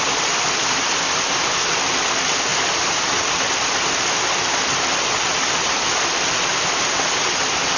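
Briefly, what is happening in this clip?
Small wild mountain stream rushing and splashing steadily, an even, unbroken sound of flowing water.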